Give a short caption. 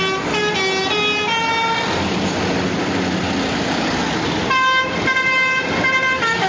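A bus's multi-tone "basuri" telolet air horn playing a tune of stepping notes, often several tones sounding together, over engine and traffic noise.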